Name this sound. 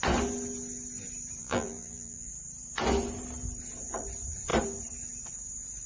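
hammer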